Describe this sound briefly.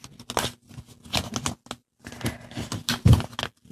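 Black origami paper crinkling and crackling as it is folded and creased by hand: irregular rustles and sharp little crackles.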